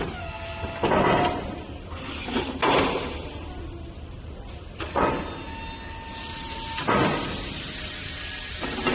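Full-electric self-loading stacker lowering itself down to the floor: its electric lift mechanism runs with a steady whine, broken by four loud metal clunks about two seconds apart.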